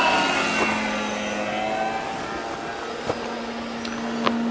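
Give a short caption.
Brushless electric motor and propeller of a Ripmax Corsair RC warbird model flying overhead.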